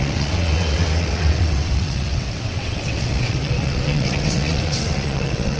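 Steady low rumble of a BMX bike rolling over a concrete sidewalk, mixed with wind on the microphone, with a few faint clicks about four to five seconds in.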